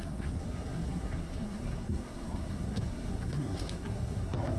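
Low steady rumble of a small outboard motor running on an aluminum fishing boat, with several sharp knocks and bumps on the metal hull, the loudest about four and a half seconds in.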